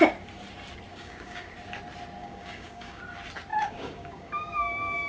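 A girl's voice making meow-like squeals. The first is a loud high squeal right at the start, falling steeply in pitch. The second is a long high note held about two-thirds of the way through, sliding slowly down.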